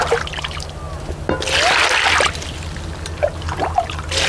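Water splashing and pouring in two short bursts, about two seconds in and again near the end, as water is scooped and handled by hand. A sharp click comes just before the first burst.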